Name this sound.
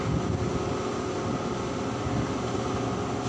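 ship machinery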